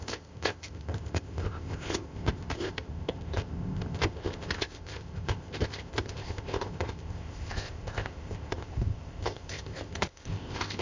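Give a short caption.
Scissors cutting through a thin clear PET plastic water jug: irregular sharp snips and crackling of the plastic as it is cut and handled, over a steady low rumble.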